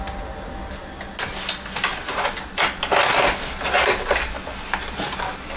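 Scattered small clicks and rustles of hands handling parts inside an opened iMac's aluminium chassis, with a louder scraping rustle about halfway through.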